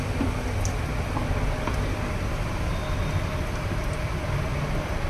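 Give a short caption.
Gaula batter sizzling on a hot ghee-greased iron tava over a gas burner: a steady hiss with a low rumble underneath and a few faint clicks.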